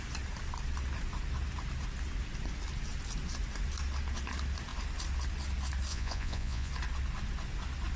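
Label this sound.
rabbit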